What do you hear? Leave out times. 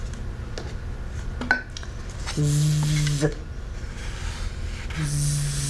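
Fingertips rubbing and tracing over sandpaper letter cards, with a few sharp knocks as cards are set down on the table.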